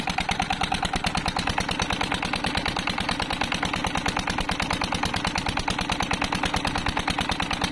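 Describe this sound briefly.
Old black Peter diesel engine running steadily under load with a rapid, even exhaust beat, belt-driving an irrigation water pump.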